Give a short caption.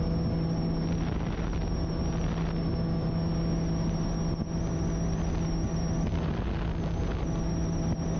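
Bass Cat Lynx bass boat's outboard motor running at a steady speed, a constant drone under the rush of wind and water.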